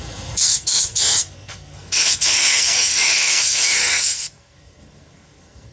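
Gravity-feed paint spray gun on a compressed-air line hissing as it sprays: three short test bursts, then one steady spray of about two seconds that cuts off suddenly.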